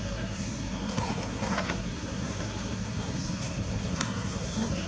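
Steady low rumble of outdoor background noise, with a few faint clicks about two seconds in and again near the end.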